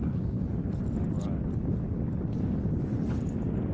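Wind buffeting the microphone on an open fishing boat: a steady low rumble that does not let up.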